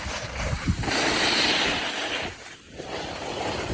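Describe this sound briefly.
Skis hissing and scraping over snow on a downhill run, with wind rushing on the microphone.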